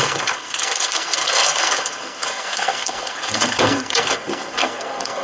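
Rustling and handling noise as someone moves about in a John Deere tractor cab and grips the handrail by the door, with three sharp knocks in the second half, the first the loudest.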